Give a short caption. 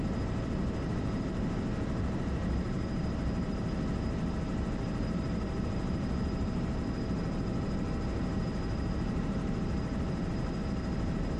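Helicopter in steady flight: a loud, even rotor and engine rumble with steady whining tones over it, unchanging throughout.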